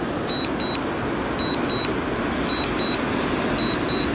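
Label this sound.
drone controller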